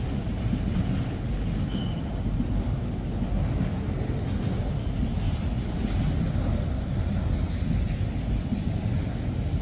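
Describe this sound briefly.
CSX freight train of autorack cars rolling past: a steady rumble of steel wheels on the rails.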